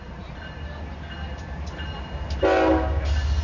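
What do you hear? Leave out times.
Multi-tone air horn of a BNSF diesel freight locomotive sounding three blasts.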